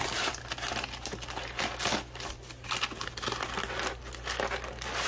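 Brown kraft packing paper crumpling and crinkling as hands pull it about in a cardboard parts box and lift out the paper-wrapped pump, a continuous run of irregular rustles.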